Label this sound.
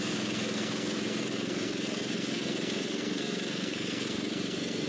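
lawn tractor engine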